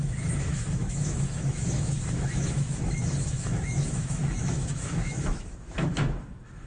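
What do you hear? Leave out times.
Heavy truck's diesel engine idling steadily.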